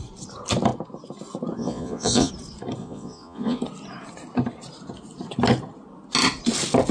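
Screwdriver working the screw out of a skillet's plastic handle, with scattered small clicks and scrapes of metal on metal; in the second half, a run of louder clacks and knocks as the loosened handle shifts against the stainless-steel pan.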